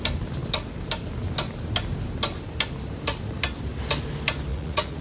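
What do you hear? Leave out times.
Vintage Toggili weather-house cuckoo clock's weight-driven pendulum movement ticking at a quick, even pace, soft but distinct.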